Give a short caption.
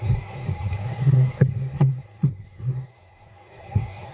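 Wire-twisting clicks and knocks over the faint steady whine of a server power supply's cooling fan.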